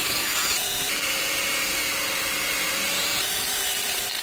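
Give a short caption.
Philips electric stand mixer running steadily, its beaters mixing cake batter while flour is added.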